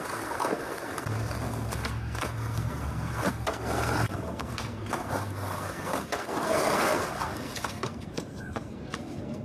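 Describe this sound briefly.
Skateboard on concrete: wheels rolling, with many sharp pops and clacks as the board is snapped, lands and strikes ledges, at uneven intervals.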